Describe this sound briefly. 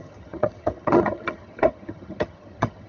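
Small metal folding camp table being handled and unfolded.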